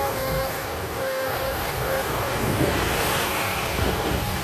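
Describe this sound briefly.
Kobelco SK200 crawler excavator's diesel engine running under load as the machine swings and works.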